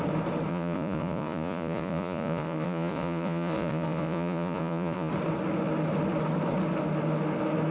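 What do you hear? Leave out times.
Road traffic.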